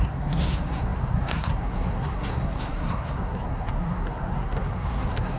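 Gloved hands digging and sifting through loose potting soil on a plastic tarp, with scattered rustles and crackles as small red potatoes are felt out of the dirt, over a steady low hum.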